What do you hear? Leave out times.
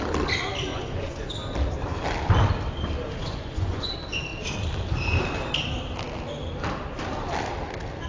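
A squash ball being struck by rackets and smacking off the walls of a reverberant court.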